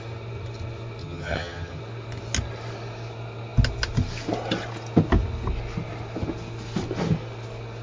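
A steady low electrical hum, with a few light clicks and low knocks of handling at the workbench; the sharpest click comes about two seconds in.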